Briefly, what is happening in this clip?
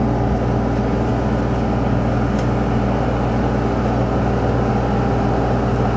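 Kubota KX91-3 mini excavator's three-cylinder diesel engine running steadily at idle.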